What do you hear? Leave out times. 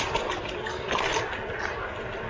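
A Slidefox NT electric kick scooter running, with a steady rolling noise and a faint hum.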